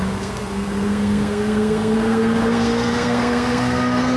british superbikes 2005 ... superbikes qualifying two ... one point stereo mic to minidisk ...